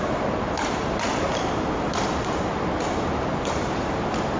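About half a dozen short, sharp clicks at uneven intervals over a steady background hiss.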